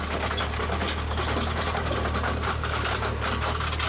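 Tractor engine running steadily under load, driving a mounted post-hole auger as it bores into dry, stony soil, with a continual gritty crunching and scraping from the auger flights over the engine drone.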